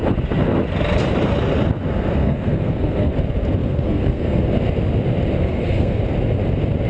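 Steady rumble of city traffic mixed with wind on the microphone of a bicycle-mounted camera, riding close beside a city bus.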